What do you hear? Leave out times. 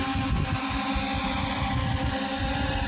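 Y6 coaxial tricopter drone's six electric motors and propellers running steadily in flight, a chord of steady whining tones.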